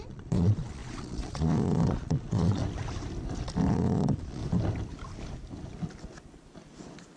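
Oars working in the oarlocks of a small inflatable PVC rowing boat: a loud stroke with a creak and splash about every two seconds, dying away near the end.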